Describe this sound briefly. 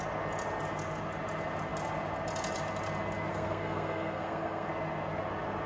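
Steady hum of an empty sports hall: a low electrical buzz with a few higher held tones, and faint rattles now and then.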